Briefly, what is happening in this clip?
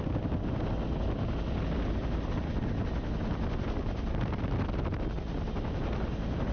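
Bell UH-1 Huey helicopter in flight, heard from inside the cabin: the turbine and the two-bladed main rotor make a loud, steady noise, with wind buffeting the microphone.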